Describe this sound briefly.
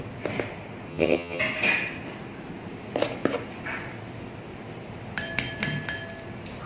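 A spoon tapping and clinking against a glass mixing bowl as dry ingredients are spooned onto flour: scattered light clicks and taps.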